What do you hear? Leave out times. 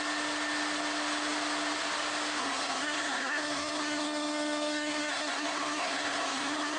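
Electric router spindle on a woodworking machine spinning up.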